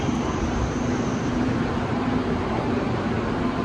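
Seoul Subway Line 1 train standing at the platform: a steady low rumble with a constant hum from the idling train, while its doors open. A faint high tone sounds for about a second near the start.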